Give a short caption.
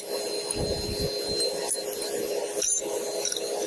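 Old brass taps and fittings being dropped one at a time into a crucible, each landing with a sharp metallic clink, about eight in all, over a steady low hum.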